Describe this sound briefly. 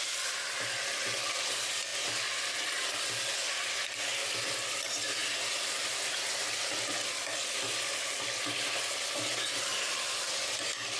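Marinated desi rooster pieces sizzling as they stir-fry in hot oil on a high flame, turned over and over with a metal ladle that clicks against the pot now and then. This is the searing stage that drives off the raw ginger-garlic smell.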